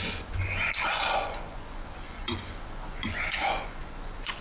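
A few sparse, light clicks of metal chopsticks against the griddle and tableware as beef bulgogi is picked up and laid onto a lettuce wrap.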